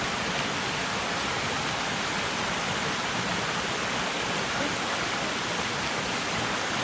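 Shallow, rocky stream running over stones in riffles: a steady, even sound of flowing water.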